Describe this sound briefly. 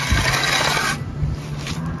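Hand trowel working fresh, wet concrete, a rough scraping hiss that comes in strokes.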